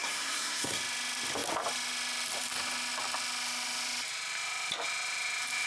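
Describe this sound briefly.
Hydraulic log splitter at work: its pump unit hums steadily, the tone shifting as the valve is worked, while the ram forces logs onto the wedge.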